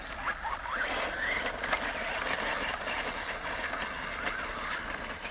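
Electric motor of an ECX Torment RC truck, a 4000kv brushless, whining faintly as the truck drives over loose sand. The pitch rises and falls with the throttle.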